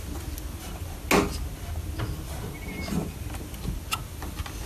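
Low room hum with one sharp click about a second in, followed by a few faint scattered ticks.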